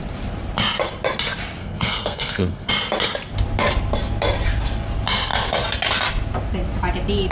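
Metal ladle stirring and tossing koshari in a stainless steel mixing bowl, with irregular clinks and scrapes of metal on metal.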